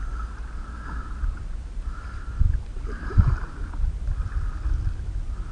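Canoe being paddled on calm water, with a low wind rumble on the microphone. Two soft knocks come about two and a half and three and a half seconds in, and a stronger paddle stroke pulls through the water near the end.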